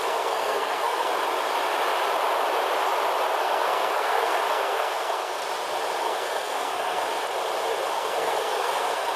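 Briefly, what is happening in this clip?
Steady running noise of a moving passenger train heard from inside a carriage: wheels rolling on the rails, with a few faint clicks.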